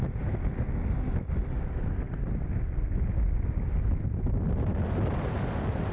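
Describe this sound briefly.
Wind blasting the microphone of a motorcycle riding at highway speed: a loud, steady rush with low rumble underneath.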